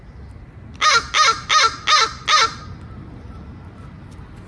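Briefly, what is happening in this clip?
Crow cawing: a quick run of five harsh caws.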